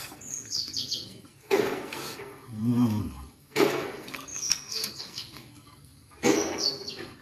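Close-up eating noises: a handful of loud, short sucks and slurps as bits of chicken head are sucked from the fingers. Small birds chirp in the background, short falling chirps every second or two, and a brief falling hum comes about two and a half seconds in.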